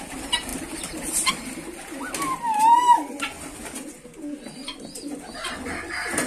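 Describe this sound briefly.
Domestic pigeons cooing in a small concrete loft.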